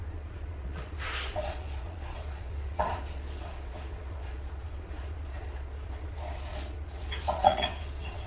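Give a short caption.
Rustling and crackling of artificial pine sprays being handled and pushed into an artificial pine candle ring.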